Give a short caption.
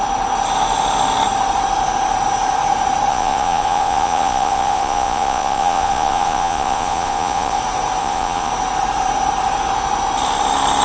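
Milling machine spindle running with a steady whine, with four brief louder moments spread through the run.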